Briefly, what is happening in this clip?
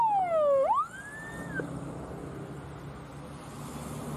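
Vehicle siren wailing.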